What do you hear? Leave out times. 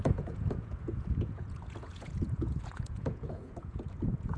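Kayak paddle strokes dipping and splashing in lake water, with drips and small knocks against the hull.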